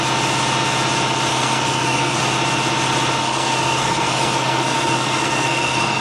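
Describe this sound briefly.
A fire engine's motor running steadily, pumping water to the hoses: a continuous low drone with a faint steady whine above it.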